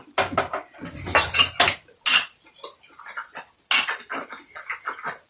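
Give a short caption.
Metal spoon scraping and clinking against a bowl while eating.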